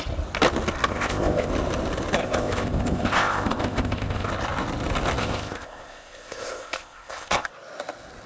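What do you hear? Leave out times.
Skateboard wheels rolling on concrete, with sharp clacks from the board's pops and landings.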